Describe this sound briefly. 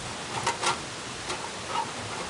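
Metal clinks and clanks as steel tube legs and a stainless-steel folding table top are handled and fitted together.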